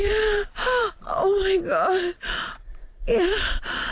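A woman's breathy, high-pitched vocal moans and gasps, about five short ones, each held briefly and then bending in pitch, with a short pause near the three-second mark.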